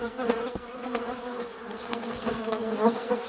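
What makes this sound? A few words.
honey bees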